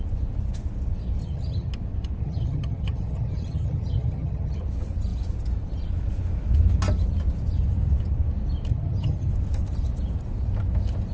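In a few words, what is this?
hand tool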